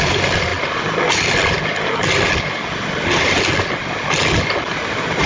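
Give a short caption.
Hollow-chisel mortiser running, its square chisel and auger plunging repeatedly into a pine beam to cut a mortise.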